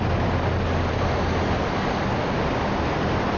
sound of the waves, Traffic Sound, In the vicinity of the fishing port
Zoom H2n MS+XY